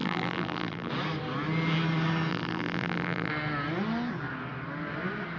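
Small 50cc motocross bike engine at high revs, its pitch rising sharply twice as the throttle is worked, and growing fainter as the bike rides away.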